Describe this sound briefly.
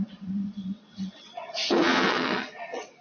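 Choppy, garbled voice-call audio breaking up over a very slow internet connection: broken fragments of sound with two loud bursts of noise.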